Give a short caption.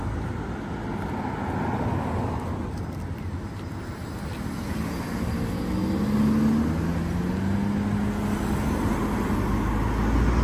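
Road traffic with car engines running at low speed.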